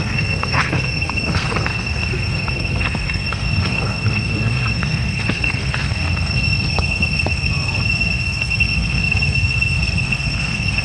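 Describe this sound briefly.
Steady, high-pitched insect drone, with faint voices now and then and a few light rustles and clicks underneath.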